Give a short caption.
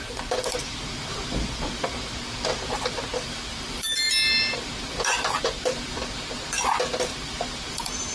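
Metal spoon clinking and scraping against a metal cooking pot as rice is stirred, in scattered short knocks.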